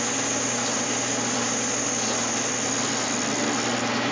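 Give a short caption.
Clausing metal lathe running at about 800 RPM while a hand-fed tool bit takes a roughing cut on a mild steel bar, turning a taper: a steady machine hum with a cutting hiss.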